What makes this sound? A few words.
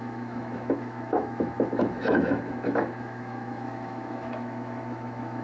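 electric motor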